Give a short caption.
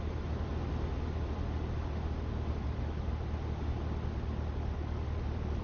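Cabin noise of a Cessna 172SP in flight: the four-cylinder Lycoming engine and propeller make a steady low drone, mixed with the rush of air over the airframe, holding level without change.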